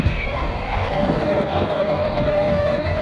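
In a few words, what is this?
RC truck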